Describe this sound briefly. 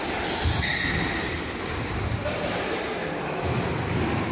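Squash rally: the ball cracks off rackets and walls again and again, while rubber-soled court shoes squeak in short, sharp chirps on the wooden floor.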